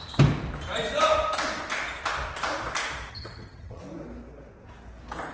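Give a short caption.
Table tennis balls clicking off paddles and tables in a large hall, at irregular intervals with more than one table in play.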